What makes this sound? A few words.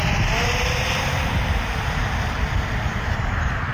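drone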